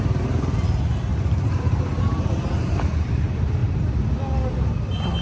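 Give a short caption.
Busy street ambience: traffic running steadily under the chatter of a crowd, with a constant low rumble.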